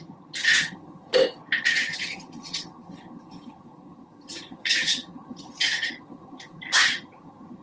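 Hands working at a bathroom sink: about a dozen short, uneven rubbing or swishing strokes, with one sharp click about one and a half seconds in.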